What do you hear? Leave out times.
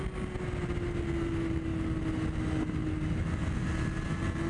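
Sport motorcycle engine at speed heard from on board.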